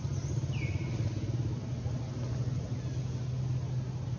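A steady low engine hum, like a motor running nearby, with a short falling high-pitched squeak about a second in.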